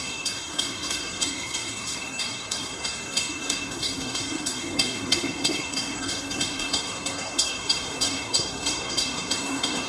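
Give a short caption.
CT Rail Hartford Line diesel push-pull train approaching the platform, its low rumble growing slightly as it nears. Over it a bell rings steadily with rapid, even strikes.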